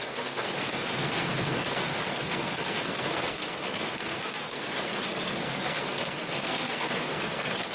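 Hail and heavy rain pelting a tin roof and the ground, a steady dense clatter of countless small impacts.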